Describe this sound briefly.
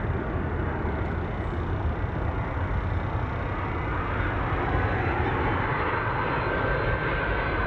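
Boeing 767-300 airliner landing.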